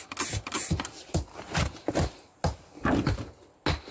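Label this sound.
spray bottle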